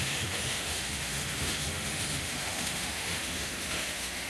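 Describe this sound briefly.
Märklin HO Class 23 model steam locomotive running, its electric motor and gears giving a steady mechanical whir as it rolls along the metal track.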